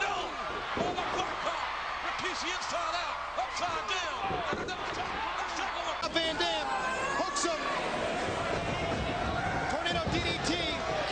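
Pro-wrestling match audio: a crowd yelling and cheering over voices, with the thuds of wrestlers slamming onto the ring mat.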